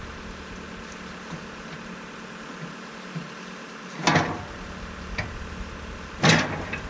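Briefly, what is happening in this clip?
Heavy steel quick-attach plate on a skid-steer snow blade being shifted and worked on, giving a run of sharp metal clanks and knocks, some ringing briefly.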